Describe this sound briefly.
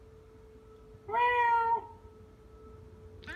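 Tuxedo cat meowing.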